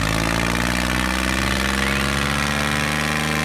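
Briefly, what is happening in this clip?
Diesel tractor engine running steadily, its pitch creeping slightly upward.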